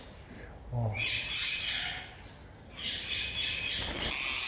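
Indian ringneck parakeet squawking in two spells, the second louder near the end, while fluttering in a wire cage: the alarm calls of a bird being cornered for capture.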